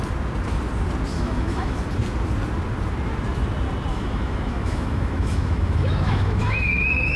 Beside the playground, Jacobystraße, Berlin, Germany - Beside the playground and the parked cars
Residential apartment blocks start very close to the concrete expanse of Alexanderplatz and the huge roads of the area. Once inside surrounded by the multi-storey buildings it is a different, much quieter, world, of car parks, green areas, trees and playgrounds. The city is very present at a distance. Sirens frequently pass, shifting their pitch at speed. But there is time for the children, rustling leaves and footsteps, even an occasional crow or sparrow.
Deutschland, 9 September 2021, ~17:00